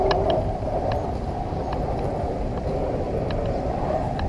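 Electric motor and gear drive of a radio-controlled rock crawler whining as it crawls over rocks, the whine wavering in pitch, with scattered sharp clicks and knocks of the truck on stone.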